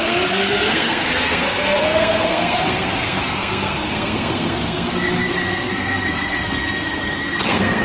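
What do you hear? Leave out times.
Paris Métro MP14 rubber-tyred train at a station. A steady warning tone sounds.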